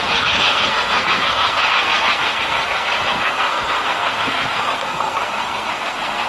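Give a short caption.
Long freight train of autorack and intermodal cars rolling away on the rails, a steady wheel-on-rail rumble and hiss that fades slowly as the train recedes.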